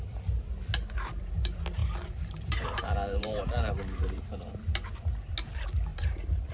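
A metal ladle stirring a metal cooking pot, scraping and clinking against it about a dozen times, over a steady low rumble. A voice is heard briefly about three seconds in.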